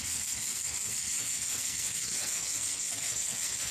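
Hand-held scrub pad rubbed rapidly back and forth over a hardwood floor, scouring off dried pink paint: a steady, rhythmic scrubbing.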